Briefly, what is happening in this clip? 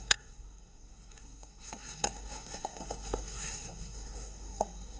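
Border collie gnawing a bone: irregular wet crunching and sharp cracking clicks from its teeth on the bone, in busy bursts broken by two brief pauses.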